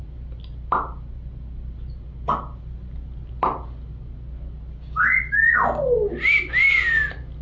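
Congo African grey parrot making three short pops a second or so apart, then whistling: a whistle that slides steeply down in pitch, followed by two shorter whistles near the end.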